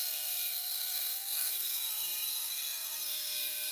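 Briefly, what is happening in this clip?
Angle grinder with an abrasive cut-off disc, mounted in a sliding chop stand, cutting through a metal tube.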